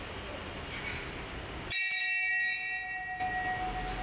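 A temple bell struck once about two seconds in. It rings out with several clear high tones that die away after about a second and a half, while one lower tone rings on. Before it there is steady background noise.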